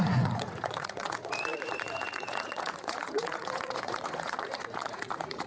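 Crowd applauding, many hands clapping steadily, just after an amplified announcer's voice trails off at the start.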